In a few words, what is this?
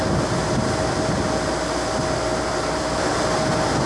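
freight train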